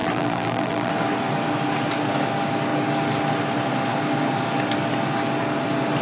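Steady hum and hiss of kitchen machinery, with a few faint ticks as a knife works through porcupinefish flesh on a cutting board.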